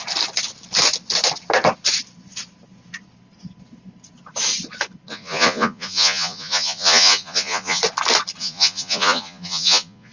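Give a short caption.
Foil trading-card pack wrappers torn open and crinkled by hand, in repeated bursts of ripping with short pauses between them.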